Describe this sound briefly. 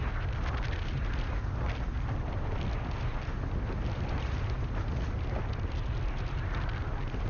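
Heavy wind buffeting the action camera's microphone, with water rushing and splashing under a windsurf board as it moves across choppy water.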